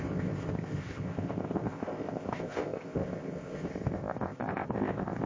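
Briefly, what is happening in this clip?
Motorized outrigger fishing boat under way: the engine's low running drone mixed with wind buffeting the microphone and scattered knocks on deck.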